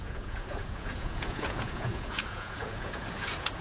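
Steady wind buffeting the microphone over choppy sea water around a small boat, with a few light knocks and clicks.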